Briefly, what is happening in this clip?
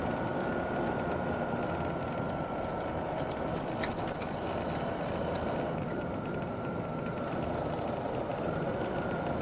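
An MCI D4500 coach's Detroit Diesel Series 60 inline-six diesel idling steadily.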